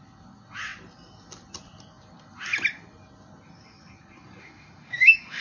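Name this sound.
myna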